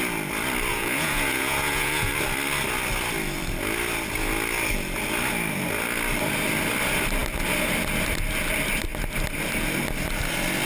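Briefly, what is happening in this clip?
Motocross bike engine heard from on board, revving up and falling back again and again as the rider works the throttle around the track.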